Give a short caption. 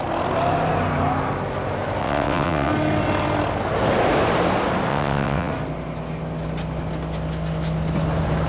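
Several off-road trucks' engines running hard and revving, with tyre and gravel noise as they race over loose gravel.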